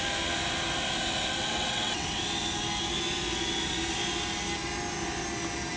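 Several small quadcopter drones, among them a DJI Mavic Air and a Parrot Anafi, hovering with their propellers giving a steady, layered whine. About two seconds in the mix of tones shifts, with some drop out and a higher whine coming in.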